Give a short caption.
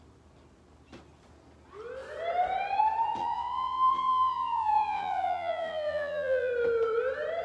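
Siren sample opening a hip-hop track played back.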